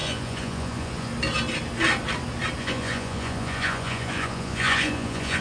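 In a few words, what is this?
spatula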